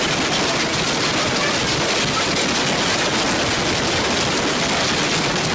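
Heavy hailstorm: dense hail pelting the ground, with wind buffeting the microphone, a loud, steady, unbroken noise.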